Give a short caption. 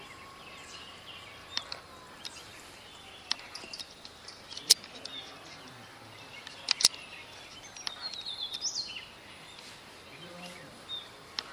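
Wild birds chirping and calling in morning forest air, with a few sharp clicks.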